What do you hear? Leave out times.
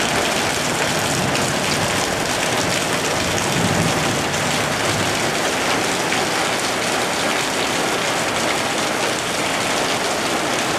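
Heavy tropical downpour: a steady, dense hiss of rain pouring onto pavement and shrubs.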